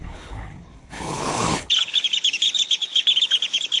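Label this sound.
zoo animals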